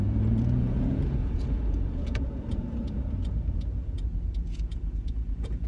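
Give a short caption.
Nissan Skyline R32 GT-R's twin-turbo straight-six heard from inside the cabin while driving, accelerating through the gears.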